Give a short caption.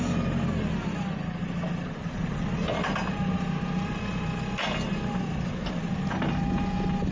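JCB 540-140 telehandler's diesel engine running while its telescopic boom is retracted and lowered under hydraulic power.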